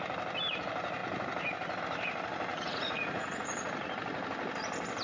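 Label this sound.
birds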